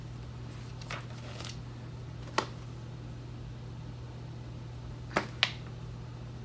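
Pages of a small paper booklet being turned and handled: a few soft rustles and light clicks, the sharpest nearly two and a half seconds in and twice about five seconds in, over a steady low hum.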